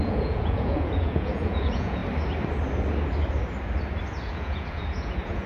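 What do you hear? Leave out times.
Small songbirds chirping in the trees, in short calls scattered through the clip, over a steady low rumble.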